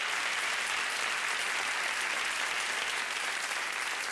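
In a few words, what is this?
audience applause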